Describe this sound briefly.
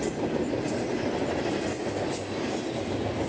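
Loaded double-stack container well cars rolling past: a steady rumble of steel wheels on rail, with rapid clickety-clack over the rail joints.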